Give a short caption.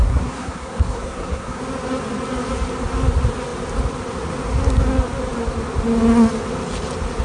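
A swarm of honeybees buzzing as they fly around and into a hive box, making a faint steady hum. Irregular low rumbles come and go beneath it.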